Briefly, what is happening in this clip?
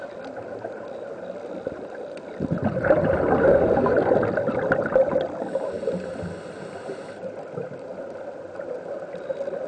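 Scuba regulator breathing heard underwater.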